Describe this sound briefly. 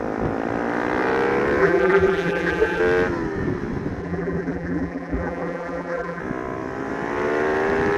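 Honda Sonic 125 motorcycle with a swapped-in 150cc engine, ridden hard on track, with wind noise on the microphone.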